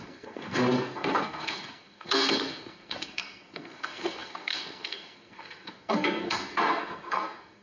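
Firefighter's gear being handled: an SCBA air pack swung on over the head and strapped up, with irregular clanks, knocks and rustling of turnout gear, and steps on the bay floor. About eight sharp knocks, spread unevenly.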